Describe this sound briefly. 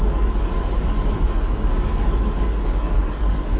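Steady low road and engine rumble heard inside the cabin of a VW Caddy driving at speed, with a faint steady high tone running under it.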